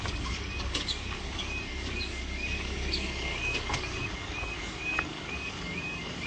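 Level crossing warning alarm (yodalarm) sounding its repeating two-tone warble, about two notes a second, each note stepping up in pitch. A few light knocks and a low steady rumble sit underneath.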